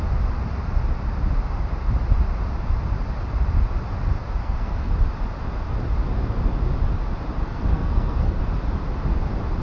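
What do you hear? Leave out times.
Wind buffeting a GoPro Hero 4 Silver's microphone.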